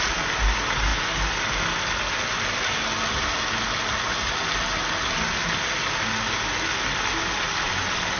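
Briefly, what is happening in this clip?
Eggplant and taro pieces frying in oil in a pot: a steady sizzling hiss, with a wooden spatula stirring through them.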